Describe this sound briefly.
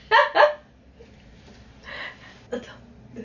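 A person's short wordless vocal sounds.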